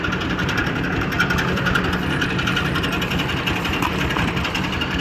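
An engine or motor running steadily at a constant speed, with a fast even throb.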